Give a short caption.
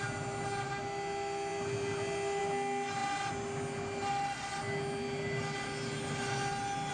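CNC router spindle running with a steady high whine while engraving a wooden board, over the hum and noise of the machine's drives. The whine dips briefly now and then.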